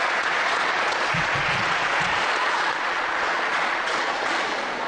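Audience applauding: many hands clapping in a steady patter that eases slightly over the last couple of seconds.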